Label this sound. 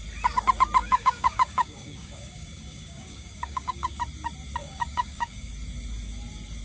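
toad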